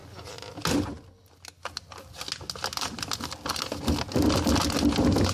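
Handling noise close to the microphone: a knock about half a second in, then a busy run of clicks, clatter and crinkling as things are moved and rummaged through.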